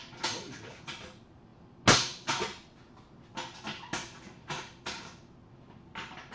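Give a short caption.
Irregular clatter of knocks, clacks and scrapes from equipment being handled by hand.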